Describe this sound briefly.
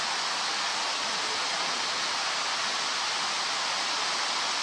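Two ZX9066A three-layer firework wheels burning, their drivers giving off a steady, loud hiss of spraying sparks as they spin.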